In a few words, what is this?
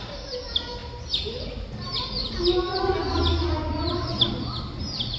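chick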